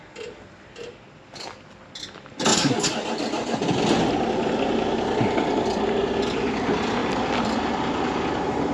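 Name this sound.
truck engine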